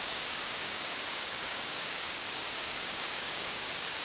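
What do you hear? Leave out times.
Dry-ice blasting gun hissing steadily as compressed air drives dry-ice pellets onto an engine, a loud, even hiss with no breaks.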